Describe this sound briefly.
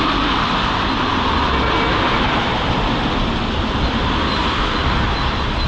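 Road traffic: cars driving past on a street, a steady wash of tyre and engine noise.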